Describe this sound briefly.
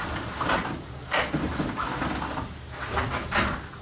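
Light knocks, clicks and rustling of a person handling gear by a window, coming at irregular moments.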